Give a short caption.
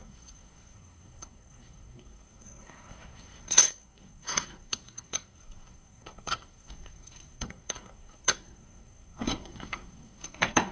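Irregular metal clicks and clinks of hand tools and parts being handled while a 66cc motorized-bike engine is taken apart.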